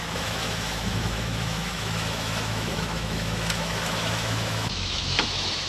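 Boat engine running steadily at trolling speed, a low even hum, with water rushing along the hull and wind.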